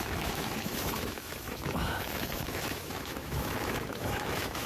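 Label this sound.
plastic sheeting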